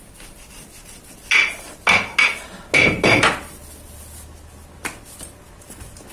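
Five sharp knocks of a hard object on a stone countertop, about one and a half seconds in, fading by three and a half seconds: a rolling pin being knocked and set down on a granite counter.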